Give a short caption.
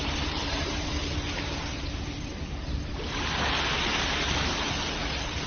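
Small waves lapping at the sea shore.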